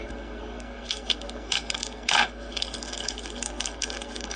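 Scissors snipping a small plastic bag open, then thin plastic packaging crinkling and tiny plastic toy pieces clicking as they are handled. The loudest sound is a short crackle about two and a half seconds in.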